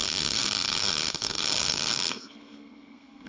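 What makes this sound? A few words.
MIG welder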